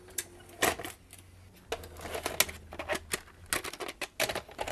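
Panasonic NV-D48 VHS VCR taking in a cassette: a run of plastic and metal clicks and clunks from the cassette housing and tape-loading mechanism, with a motor hum through the middle. The owner suspects the mechanism is still out of alignment.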